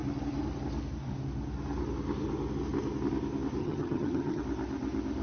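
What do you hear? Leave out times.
Ford GT40-style race car's V8 idling steadily while creeping along.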